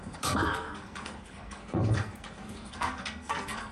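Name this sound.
blowtorch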